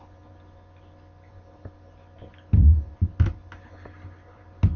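A person vaping an e-cigarette: near-quiet while drawing on it, then a few low, breathy puffs of the exhale about three seconds in, and a sharp click near the end.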